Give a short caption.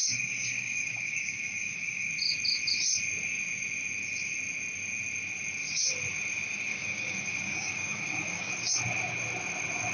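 Night insects: a steady high cricket trill.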